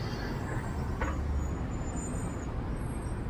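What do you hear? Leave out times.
Road traffic on a busy city avenue: a steady low rumble of engines and tyres.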